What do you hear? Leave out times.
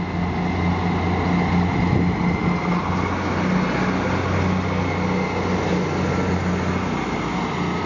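Class 158 Express Sprinter diesel multiple unit pulling away and passing close by, its underfloor diesel engines running under power and growing steadily louder as it approaches. A steady whine and a thin whistle that climbs in pitch ride over the engine note.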